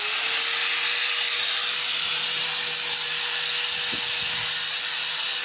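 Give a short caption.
Stramm 500-watt angle grinder with a 115 mm disc switched on and running free with no load.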